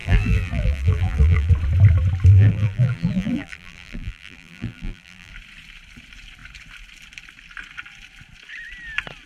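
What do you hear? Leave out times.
Water sloshing and gurgling against an underwater camera housing as a spearfisher swims.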